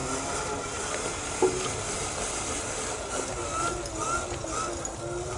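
Electric drive motor and gearbox of an RC Zetros 6x6 truck whining faintly under the load of a lowboy trailer carrying a model dozer, the pitch wavering with the throttle. There is a small knock about one and a half seconds in.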